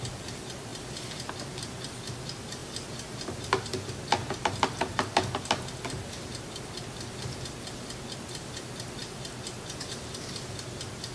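Metal spoon clinking against the glass carafe of a French press while stirring ground coffee into cold water for cold brew, a run of quick clinks about three and a half to five and a half seconds in. Faint rapid ticking underneath.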